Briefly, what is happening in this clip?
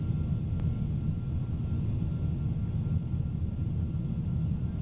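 Steady cabin noise inside a Boeing 777-200ER on approach: a loud low rumble of engines and rushing air, with a thin steady whine running through it.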